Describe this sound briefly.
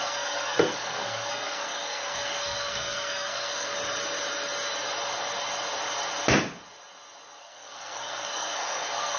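Electric balloon inflator running with a steady motor whir.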